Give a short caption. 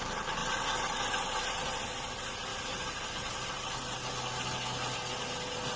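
Helicopter hovering close by, its rotor and turbines running steadily with a constant high whine.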